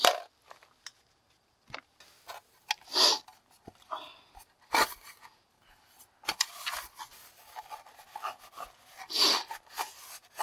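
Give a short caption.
An aluminium mess tin being scraped out and wiped by hand, in irregular short scrapes and rubs with sharp metallic clinks of a utensil against the tin.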